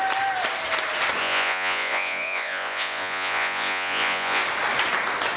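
A roomful of people applauding, with a few voices calling out over the clapping.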